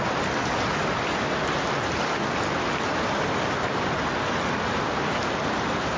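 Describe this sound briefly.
Steady rush of flowing river water, even and unbroken.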